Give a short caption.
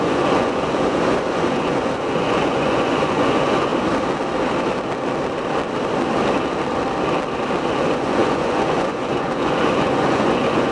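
Steady road noise of a car driving along a highway: tyres rolling on the pavement, with the engine running underneath.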